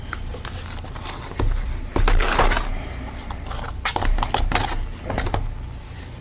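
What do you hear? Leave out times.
Crinkling and rustling of paper fast-food packaging and curly fries being handled.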